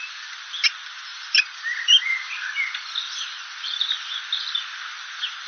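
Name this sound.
bird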